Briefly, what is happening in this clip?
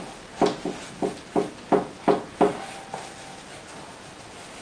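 Paintbrush dabbing acrylic paint onto a stretched canvas.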